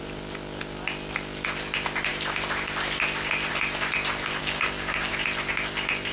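Sparse applause: a few people clapping, led by one steady clapper at about three claps a second. It starts about half a second in and stops near the end.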